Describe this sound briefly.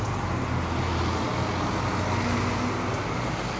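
Audi B8.5 S4's supercharged 3.0 V6 driving past.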